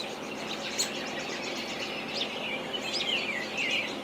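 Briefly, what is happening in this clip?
Many birds chirping and singing at once, a dense, continuous run of quick high chirps, with a faint steady hum underneath.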